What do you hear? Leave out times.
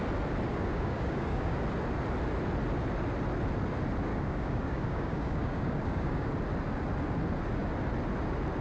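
Engine of a TopFlite Cessna Skylane RC model aircraft droning in flight, mixed with steady wind rush on its onboard camera.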